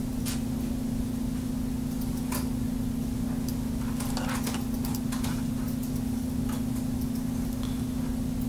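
A steady low electrical hum under the screen recording, with a few faint, scattered computer mouse clicks.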